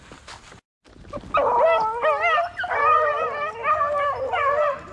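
A pack of beagles baying, several dogs howling over one another in wavering tones. It starts just under one and a half seconds in and tails off near the end.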